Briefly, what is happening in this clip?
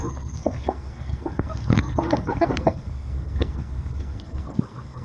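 Free-range chickens.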